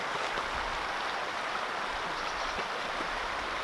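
Mountain creek flowing over rocks: a steady rush of water.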